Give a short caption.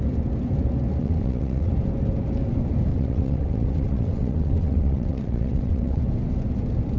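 Road noise inside a moving vehicle on a rain-wet highway: a steady low rumble of engine and tyres on wet pavement, with a faint steady whine.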